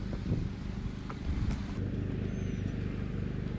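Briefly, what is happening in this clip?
A small motor humming steadily at a constant pitch.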